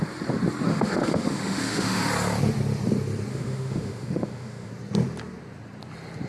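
A motor vehicle drives past on the road, its engine and tyre noise swelling about one and a half seconds in and then fading away. A single sharp click comes about four and a half seconds in.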